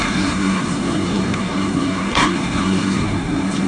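A spoon stirring cooked biryani rice in a clay pot, a faint scraping with one sharp tap of the spoon about two and a half seconds in. A steady low hum runs underneath.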